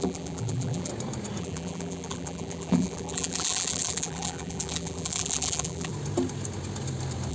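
Baking paper lining a cake tin crinkling under fingers in two short bursts, about three and a half and five seconds in, over a low steady hum.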